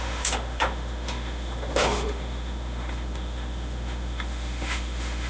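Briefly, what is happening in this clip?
Water boiling and sizzling hard in a wok of fried pork belly.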